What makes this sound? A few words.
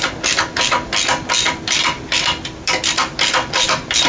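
ratchet wrench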